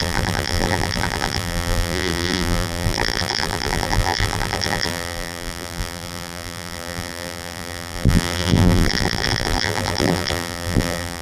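Bursts of rapid light clicking and rattling from metal turbocharger parts being handled, with a couple of single thumps near the end.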